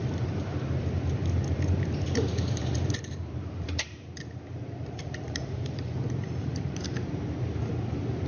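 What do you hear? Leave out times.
Small metallic clicks and scrapes of a long T-handle socket wrench working the screws of a PE inline diesel injection pump's mechanical governor housing.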